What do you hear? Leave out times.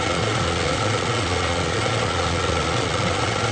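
A steady mechanical drone, like a motor running at idle, that holds one unchanging pitch and level throughout with no revving.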